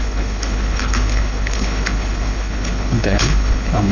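Typing on a computer keyboard: scattered, irregular keystrokes, the loudest about three and a half seconds in.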